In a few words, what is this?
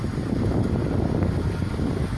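thump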